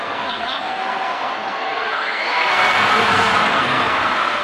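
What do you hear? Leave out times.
Crowd din in a packed gymnasium during a basketball game, with shouting voices, ball bounces and shoe squeaks on the court.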